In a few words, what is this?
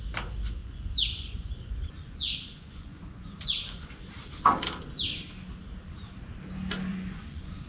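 bird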